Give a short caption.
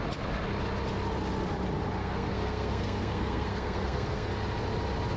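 Honda GX270 single-cylinder four-stroke engine of a Sodi RT10 kart running hard at racing speed.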